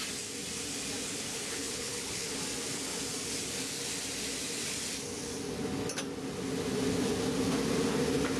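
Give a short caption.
Steady hum and hiss of an STP 900-tonne aluminium high-pressure die-casting machine at work with its automatic ladle.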